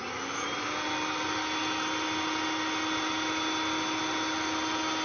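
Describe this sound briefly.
Kirby upright vacuum cleaner switched on.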